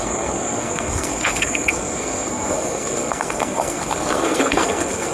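Steady high-pitched drone of insects, like crickets, over quiet riverside ambience, with a few faint ticks around the middle.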